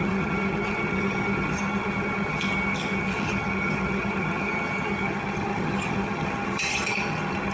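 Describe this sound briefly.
Metal spoon and fork clinking and scraping on a ceramic plate of fried rice while eating: a handful of separate clinks.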